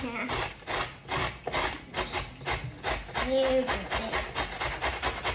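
A spatula scraping and stirring thick carrot cake batter in a stainless steel mixing bowl, in quick, even strokes of about four a second that speed up near the end.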